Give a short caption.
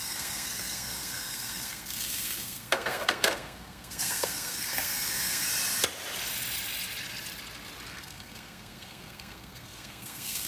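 Hissing water spray in several bursts, with stainless-steel tofu trays and molds clattering and one sharp metal clack, over a steady low machine hum.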